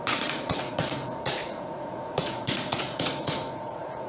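Keys being tapped: two short runs of quick, light clicks, the first in the opening second and a half and the second about two and a half seconds in, over a faint steady hum.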